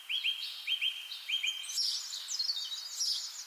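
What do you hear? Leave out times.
Songbirds singing.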